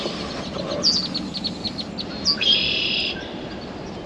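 A songbird singing: a run of quick, high, falling chirps, then a short buzzy trill about three seconds in. A steady low rumble lies underneath.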